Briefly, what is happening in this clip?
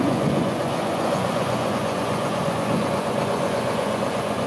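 Engine of a 1987 International 1954 single-axle truck running as the truck drives slowly across a gravel yard.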